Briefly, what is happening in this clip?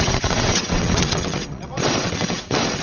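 Battle gunfire: rapid machine-gun bursts mixed with rifle shots, nearly continuous.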